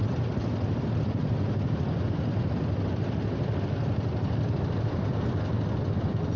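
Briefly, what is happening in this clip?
Honda Forza 300 scooter's single-cylinder engine idling through a baffled aftermarket exhaust, under the steady hum of idling traffic around it.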